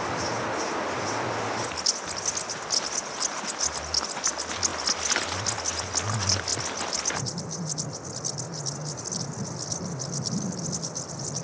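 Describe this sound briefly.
Field insects chirping in summer grass.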